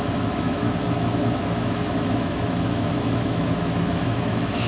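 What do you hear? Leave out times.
Steady hum of an electric fan or blower running, with a constant low drone.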